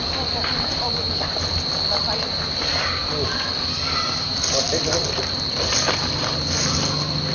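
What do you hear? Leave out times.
Insects chirring in one steady, high-pitched tone, with faint distant voices now and then.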